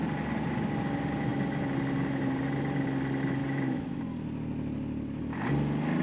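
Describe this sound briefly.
Ski-Doo Expedition 900 SE snowmobile.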